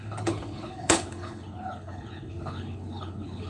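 Gas stove burner being lit, with two sharp clicks about half a second in; chickens cluck faintly in the background.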